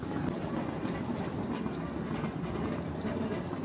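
Wheeled suitcases rolling over a hard floor, with footsteps: a steady rumble with small ticks running through it.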